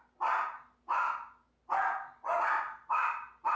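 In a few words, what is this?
dog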